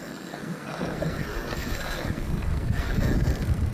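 Wind buffeting the camera microphone, a low, irregular rumble that grows louder from about a second in.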